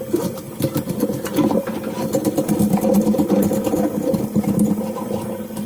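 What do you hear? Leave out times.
Knife working on a large snapper, giving a rapid, irregular run of small scrapes and clicks.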